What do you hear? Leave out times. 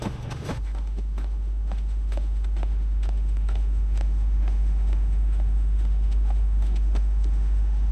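Rustling of a woven plastic sack and footsteps among corn plants, with scattered clicks and knocks.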